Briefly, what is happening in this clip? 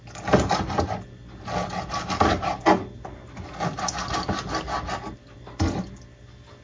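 A kitchen knife sawing through raw meat on a cutting board: several runs of short, scratchy strokes with pauses between them.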